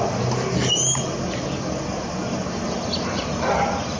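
Animals calling, excited by the partial solar eclipse: a few short low calls, and a single high chirp about a second in.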